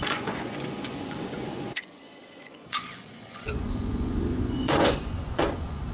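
Scattered metallic clinks and rattles of hand tools and loose metal parts on a Ford 5.0 V8's intake manifold as it is being unbolted, with a louder clank near the end and a quiet gap in the middle.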